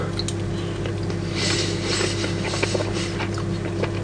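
A person chewing a hot mouthful of cauliflower cheese: faint soft mouth clicks and a breathy hiss about one and a half seconds in, over a steady low electrical hum.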